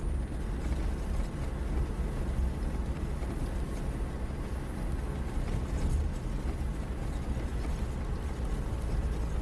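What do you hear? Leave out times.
Suzuki Jimny driving slowly along a dirt track: a steady low engine rumble with tyre and body noise, a few faint knocks here and there.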